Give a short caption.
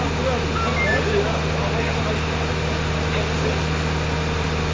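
A vehicle engine idling steadily: a constant low drone.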